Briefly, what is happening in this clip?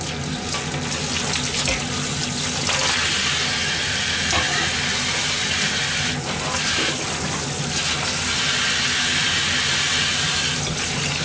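Kitchen tap running into a stainless steel sink while a kitchen knife and a plastic tray are rinsed, with a few knocks and clatters of things against the sink.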